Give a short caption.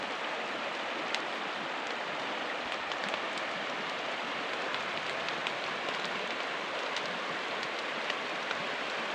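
Shallow stream running over stones.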